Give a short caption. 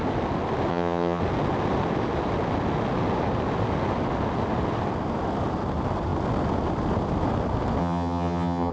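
Steady rush of air over a glider's canopy in flight, heard inside the cockpit, with no engine.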